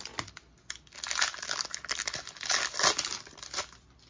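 Foil wrapper of a 2022-23 Donruss Basketball trading-card pack crinkling as it is handled in the hands, in two louder spells, about a second in and again about three seconds in.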